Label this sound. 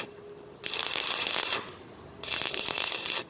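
welding arc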